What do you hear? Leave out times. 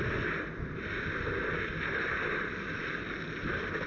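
Fire hose nozzle flowing water onto a house fire during knockdown: a steady rushing spray that swells louder in short surges several times.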